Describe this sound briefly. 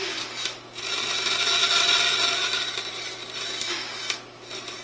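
Bandsaw running with a steady motor hum while its blade cuts a notch into a wooden workpiece.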